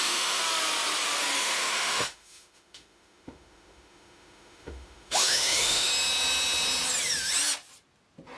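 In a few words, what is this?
power tools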